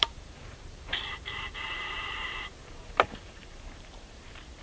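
Handling a PVC toy gun while readying it for the next shot: a sharp click, then a steady high-pitched squeal for about a second and a half, then another sharp click.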